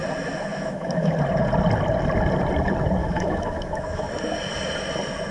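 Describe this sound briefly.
Underwater sound of a scuba diver breathing through a regulator.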